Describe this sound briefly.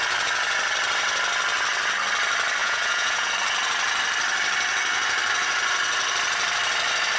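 CK No. E tin pop-pop boat's steam engine running under way, a steady, rapid rattling putter that keeps an even pace.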